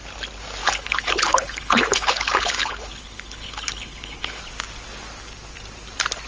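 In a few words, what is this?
fish splashing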